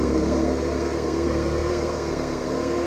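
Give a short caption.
Aprilia RX125 motorcycle engine running while riding, its revs rising and falling.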